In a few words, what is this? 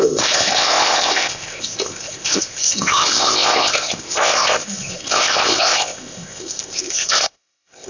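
running water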